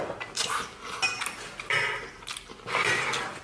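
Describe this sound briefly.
Utensils knocking and scraping against cookware, with a few sharp clinks.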